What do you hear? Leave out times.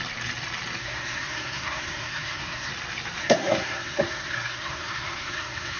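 Whole chicken shallow-frying in hot oil in a pan, a steady sizzle.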